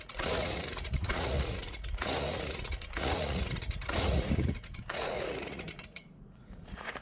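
Stihl BG55 two-stroke handheld leaf blower being pull-started: about six quick recoil-starter pulls, roughly one a second, each cranking the engine over with a falling whir without it starting.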